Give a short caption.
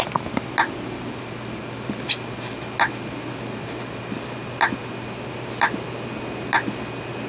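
Computer mouse clicking.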